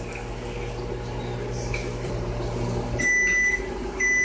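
Microwave oven running with a steady hum, which cuts off about three seconds in as the heating cycle ends, followed by two high-pitched end-of-cycle beeps.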